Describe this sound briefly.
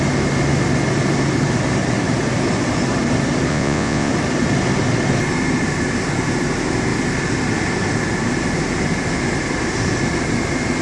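Steady mechanical hum and rushing noise of an aquarium hall's machinery, with a faint high steady whine.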